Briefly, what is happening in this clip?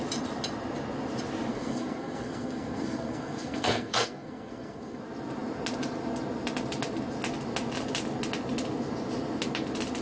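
Coal forge fire burning with a steady rush and scattered sharp crackles from the coals.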